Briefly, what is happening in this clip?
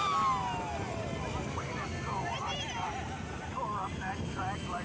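Riders on the open Radiator Springs Racers ride vehicle whooping and cheering at speed, over a steady rush of wind and track rumble.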